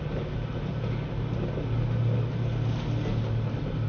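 A steady low hum under a faint even background noise, with no distinct knocks or clinks: room tone.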